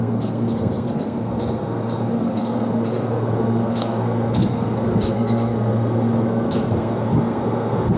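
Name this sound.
bird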